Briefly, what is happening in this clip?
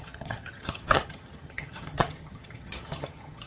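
Doberman chewing raw chicken and organ meat from a bowl: wet chewing with irregular sharp crunches and clicks.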